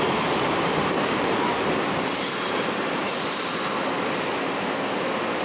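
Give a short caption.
A New York subway train of R62A cars rolls slowly past.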